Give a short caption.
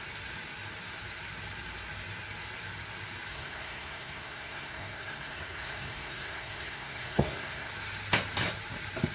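Mushrooms, parsnip and onion sizzling steadily in a frying pan.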